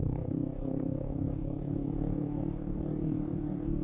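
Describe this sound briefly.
Kawasaki Ninja 250 FI's parallel-twin engine running on the move, its pitch rising and falling several times with the throttle.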